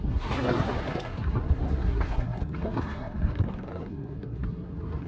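Water splashing and rushing along the hull of a kayak under way, loudest about a second in, with a steady low hum joining about halfway through.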